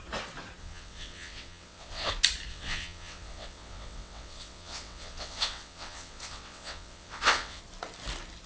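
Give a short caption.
Hands opening trading-card boxes and their packaging, making scattered faint rustles, scrapes and clicks of cardboard and foil wrap.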